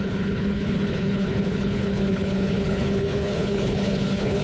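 Claas Jaguar 970 forage harvester, its V12 diesel working under load as it chops maize, with the John Deere tractor hauling the trailer alongside: a steady, even engine drone with a strong constant hum.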